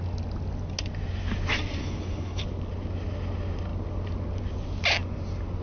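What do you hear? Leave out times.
Steady low rumble of wind on an action-camera microphone, with a few short clicks and scrapes from hands handling a baitcasting rod and reel.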